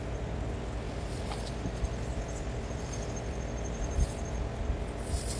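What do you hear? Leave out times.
A star diagonal being taken off a small refractor telescope so the eyepiece can go straight in.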